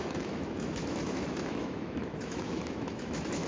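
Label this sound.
fireworks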